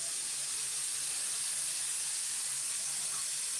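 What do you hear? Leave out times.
Passenger carriages of a steam-hauled train rolling past close by, a steady rumble with wheel clicks.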